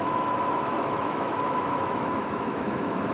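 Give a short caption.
Tractor-drawn Lely Terra power harrow and Combi-Pneumatic seed drill at work in ploughed soil: a steady mechanical running noise with a constant whine through it.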